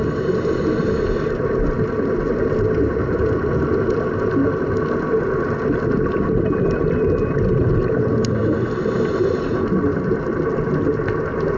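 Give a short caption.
Underwater ambience picked up through a camera housing: a steady low rumble with faint steady hums.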